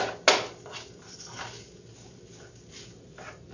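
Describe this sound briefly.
A cooking utensil stirring and scraping fried rice in a pan, with irregular knocks and clinks against the pan.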